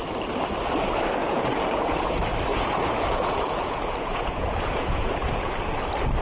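Shallow sea water washing and lapping over a rocky reef flat, a steady rushing hiss, with wind gusting on the microphone.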